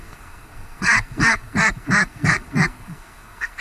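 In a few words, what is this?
duck call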